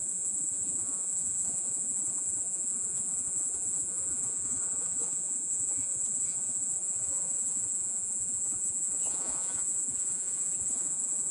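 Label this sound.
insects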